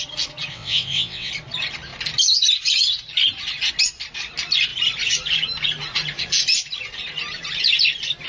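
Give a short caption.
A young hand-reared lovebird chick calling nonstop with rapid, shrill chirps: the food-begging calls of a chick waiting to be syringe-fed.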